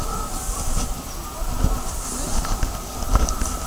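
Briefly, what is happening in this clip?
Outdoor ambience on a handheld microphone: an uneven low rumble with irregular knocks, and faint voices of people in the distance.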